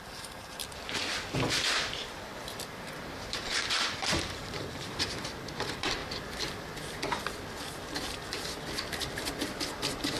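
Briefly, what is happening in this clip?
Metal bicycle spokes being handled and brushed: small clicks and clinks of spokes against each other, and a bristle brush scraping over the bundle in a plastic bowl.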